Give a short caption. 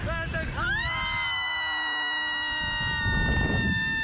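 Riders on a Slingshot reverse-bungee ride shrieking and laughing.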